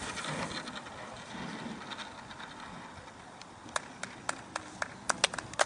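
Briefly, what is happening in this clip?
Outdoor background noise with faint, distant voices and no engine running.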